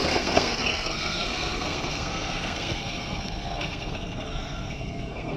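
Electric motor and gearbox of a radio-controlled scale trail rig whining as it drives off, the pitch shifting with the throttle and the sound growing fainter as the truck moves away.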